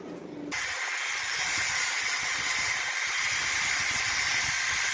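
Electric angle grinder with its disc against a flat steel bracket, grinding it to a rounded shape: a loud, steady, high-pitched hiss of disc on metal that starts abruptly under a second in.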